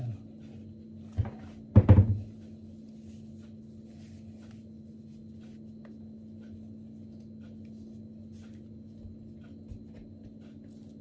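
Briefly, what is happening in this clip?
Packaging being crinkled and rustled by hand as an item is unwrapped.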